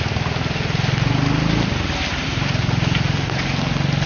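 A motor engine running steadily with a low, fast, even pulse, and a single sharp click about three and a half seconds in.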